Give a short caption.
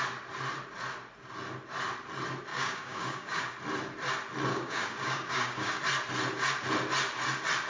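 BT&C Hardware Store handsaw, a small unbacked panel saw, sawing wood by hand. Soft, short starting strokes build into loud, steady, rhythmic push-and-pull strokes as the cut deepens.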